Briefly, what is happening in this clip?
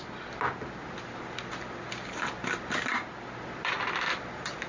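Hard plastic clicks and knocks, a string of separate sharp taps, as the automatic salt grinder's clear plastic chamber and a jar of coarse pink salt are handled and salt crystals are poured in.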